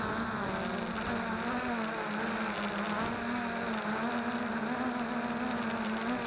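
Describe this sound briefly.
FreeX Skyview quadcopter's electric motors and propellers buzzing steadily in flight, picked up by the onboard camera right beside them; the steady hum wavers slightly in pitch as the throttle changes.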